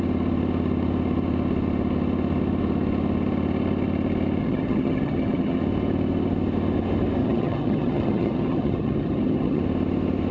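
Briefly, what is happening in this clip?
Victory High Ball motorcycle's V-twin engine running steadily at highway cruising speed, its pitch shifting only slightly, heard from the handlebars.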